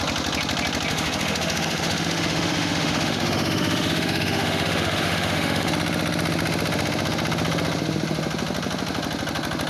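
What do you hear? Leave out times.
Single-cylinder diesel engine of a two-wheel hand tractor running steadily under load with a fast, even chug as it tills sticky, flooded paddy mud.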